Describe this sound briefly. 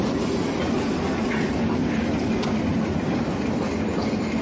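Daylight-liveried miniature park-railway train rolling along the track: a steady rumble, with the wheels clicking over the rail joints.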